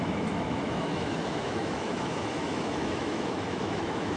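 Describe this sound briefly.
Sprinter diesel multiple unit running past close by on the rails.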